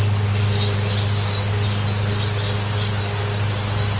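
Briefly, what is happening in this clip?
Outdoor neighborhood ambience.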